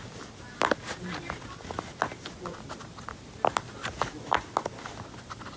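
Bubbles of a rainbow crab-shaped silicone pop-it fidget toy pressed in by a finger, giving a handful of short, sharp pops at irregular intervals.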